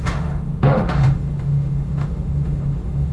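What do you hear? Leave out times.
Tap water running into a stainless steel sink, with splashing and clatter as squid pieces are rinsed and turned by hand under the stream.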